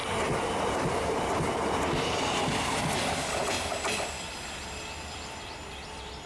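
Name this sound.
train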